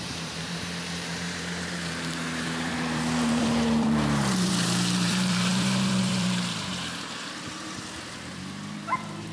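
Fløibanen funicular car running on its track: a steady humming drone whose pitch drops about four seconds in, while a rushing noise swells for a few seconds and then eases. A short high-pitched blip comes near the end.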